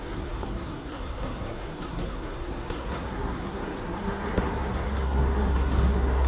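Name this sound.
computer mouse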